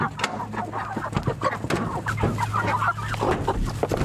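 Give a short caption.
A flock of chickens calling and squabbling as they crowd a feed trough.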